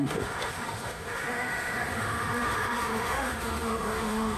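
Honeybees buzzing at the hive entrance. A bee's wing hum swells from about a second in, holds for about two seconds with slight wavers in pitch, then stays fainter.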